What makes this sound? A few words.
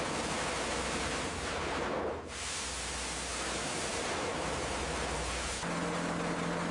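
pressure washer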